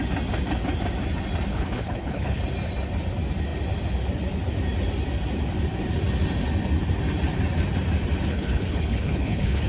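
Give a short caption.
Freight train of tank cars rolling past at close range: steady, unbroken noise of steel wheels running on the rails.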